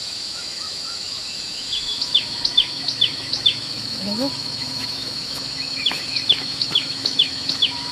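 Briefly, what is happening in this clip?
Insects keeping up a steady high-pitched drone.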